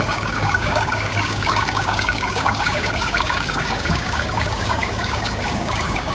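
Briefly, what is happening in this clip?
Water running and splashing steadily in a small pool.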